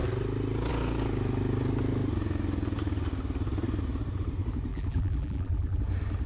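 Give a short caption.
Enduro motorcycle engine running while being ridden.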